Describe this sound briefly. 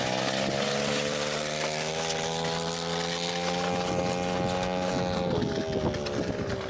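A 110 cc pitbike's four-stroke single-cylinder engine revving hard as it pulls away under load, towing a heavy air conditioner. The note climbs, holds steady.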